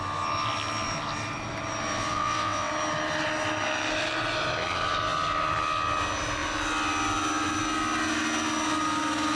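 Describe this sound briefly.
Large electric-powered scale RC model helicopter, an AgustaWestland EH101, flying by: a steady whine of motor and drive mixed with rotor noise. It swells and fades in loudness, and its pitch bends as it passes.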